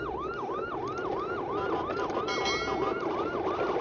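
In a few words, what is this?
siren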